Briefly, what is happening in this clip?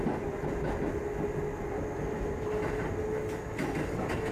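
Kintetsu 2610 series electric train heard from aboard motor car Mo 2668, gathering speed: its motor whine rises slowly and steadily in pitch, over wheels clicking across rail joints.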